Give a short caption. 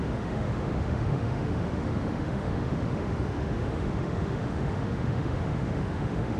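Steady rushing of a mountain stream pouring over rocks.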